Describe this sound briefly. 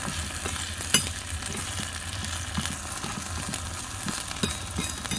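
Eggplant and meatballs frying in a miniature wok, a steady sizzle with the scrape and clink of a metal spoon stirring against the pan.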